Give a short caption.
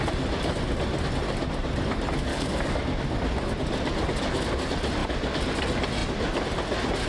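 Durango & Silverton narrow-gauge steam train running along the track: a steady, loud rolling noise of the wheels on the rails.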